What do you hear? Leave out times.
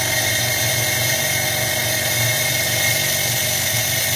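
Glass ring saw running and cutting through a sheet of stained glass: a steady motor hum with a high whine from the blade in the glass.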